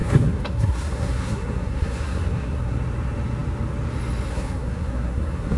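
Steady low rumble of distant ship and tug engines and port machinery carried across the water, with a few faint knocks about half a second in.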